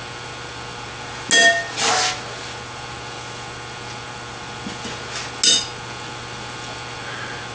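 Two sharp metallic clinks about four seconds apart, each with a brief ring, from a metal cheese-cutter faceting tool worked against a leather-soft clay cylinder on the potter's wheel. A low steady hum runs underneath.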